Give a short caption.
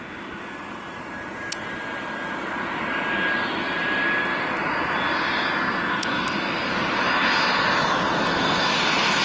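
Turbofan engines of an Airbus A320-family jet airliner taxiing close by.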